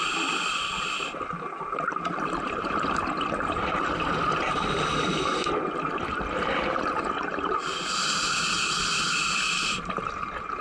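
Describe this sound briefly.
Scuba diver's breathing heard underwater.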